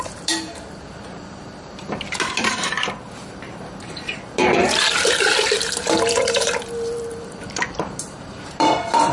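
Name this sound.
pouring water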